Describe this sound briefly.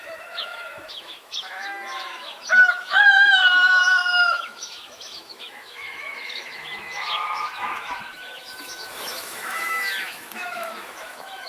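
Farm animal calls.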